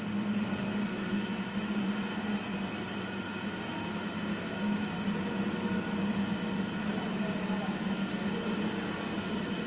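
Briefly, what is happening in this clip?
Factory machinery running: a steady, loud motor hum with a strong low drone and several steady higher whines over a noisy background.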